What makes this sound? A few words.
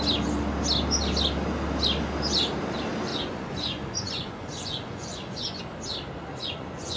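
songbird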